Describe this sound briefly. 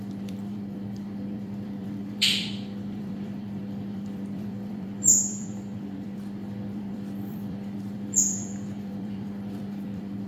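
A steady low hum.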